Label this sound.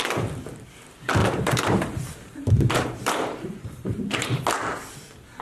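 claps and thuds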